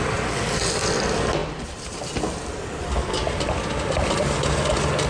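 Vegetable chunks tossed by hand in marinade in a stainless-steel mixing bowl, with small clinks and taps against the metal. A steady background noise stops at a sharp knock about one and a half seconds in.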